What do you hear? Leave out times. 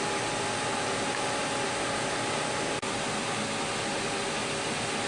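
CNC vertical milling machine cutting a steel stamping die, its spindle running steadily with a continuous cutting hiss and several held whining tones.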